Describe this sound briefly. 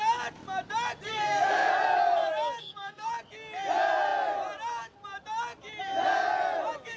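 A crowd of men shouting slogans in unison, the same short chant repeated again and again.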